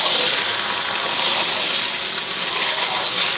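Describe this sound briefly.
Beaten eggs sizzling in hot oil in a seasoned wok (kadai), stirred and scraped with a ladle. The hiss is steady throughout.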